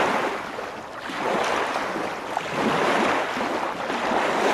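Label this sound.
ocean waves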